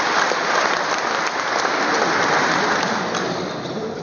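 Audience applauding, dying down near the end.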